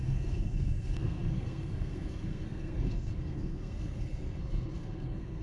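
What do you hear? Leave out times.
Steady low road and engine rumble heard inside a moving car.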